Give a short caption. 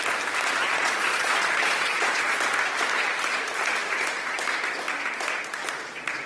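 Audience applauding.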